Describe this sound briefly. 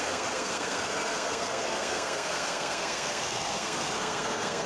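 Tatra 813 8x8 trial truck's diesel engine running steadily as the truck crawls slowly over rough ground.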